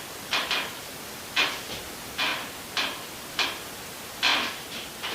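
Slow, uneven footsteps of a person walking on an injured, bandaged knee: a short scuff or tap every half second to a second, some coming in quick pairs, as the weakened leg falters.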